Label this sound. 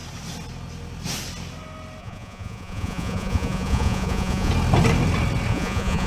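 excavator engine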